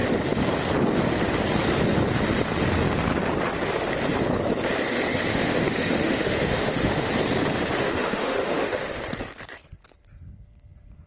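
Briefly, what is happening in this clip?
Radio-controlled truck driving fast over asphalt, heard from a camera mounted on it: a loud, steady rush of motor, tyre and wind noise.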